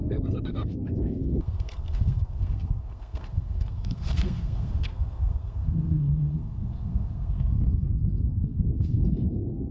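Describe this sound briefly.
Low, fluctuating rumble of wind and handling noise on the camera microphone while walking across snow.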